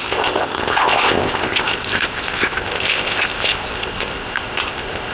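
Eating sounds: scattered short clicks and lip smacks as fried fish is picked apart by hand and chewed, with a brief hiss about a second in.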